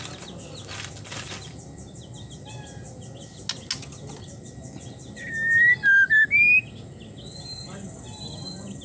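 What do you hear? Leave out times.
White-rumped shama calling.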